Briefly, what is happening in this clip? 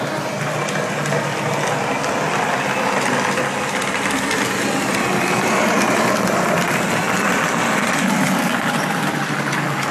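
Small electric model train running on a tabletop layout: the locomotive's motor whirring steadily and its wheels running along the rails.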